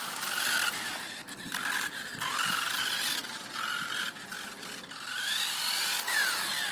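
Kyosho Maxxum FF RC buggy driving on asphalt: its motor and gears whine, the pitch rising and falling again and again with the throttle, over a rough rolling noise.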